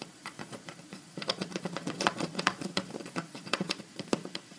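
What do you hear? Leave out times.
A squirrel scratching and chewing at a window from outside, heard through the glass.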